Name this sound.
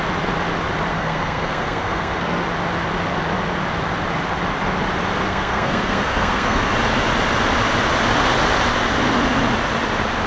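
model glider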